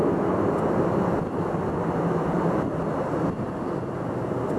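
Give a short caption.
Boeing 707's four jet engines, without hushkits, at take-off power as the airliner climbs away.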